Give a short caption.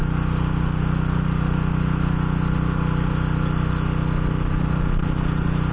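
Oka walk-behind tractor's single-cylinder Lifan petrol engine running steadily under load while its tiller tines work the soil.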